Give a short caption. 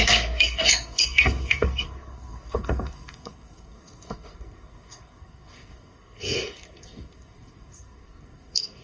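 Metal fork and spoon clinking and scraping against a ceramic baking dish and plate while serving food.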